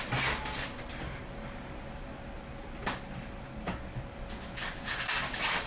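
Trading cards being handled and laid down on a glass counter: brief swishes and light taps, a few at the start, one or two in the middle, and a louder cluster near the end.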